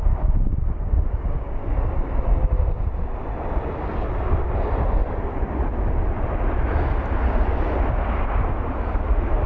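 Boeing 777 freighter's two GE90 turbofan engines running through the flare, touchdown and rollout: a loud, steady jet rumble, heavy in the low end, with wind buffeting the microphone.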